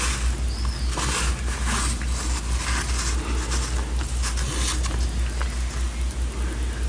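Swivel knife blade drawing cuts through damp, cased leather: short scratchy strokes about once a second, over a steady low hum.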